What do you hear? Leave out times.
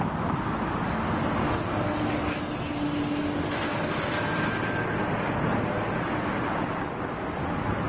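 City street traffic with cars passing.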